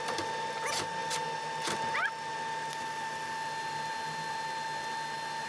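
TIG welder working on a 316 stainless steel exhaust merge collector: a steady high-pitched whine, with a few sharp clicks about a second apart in the first half.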